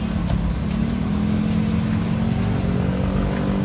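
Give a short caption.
A motor vehicle engine running.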